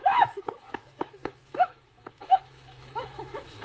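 A dog barking in short, sharp barks at irregular intervals while snapping at a jet of water from a hose, with a low steady hum underneath from about a second in.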